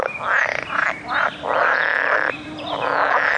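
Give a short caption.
A chorus of frogs croaking in a pond.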